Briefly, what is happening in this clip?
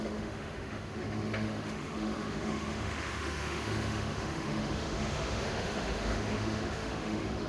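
Steady machine hum under a constant wash of noise, with a couple of faint clicks.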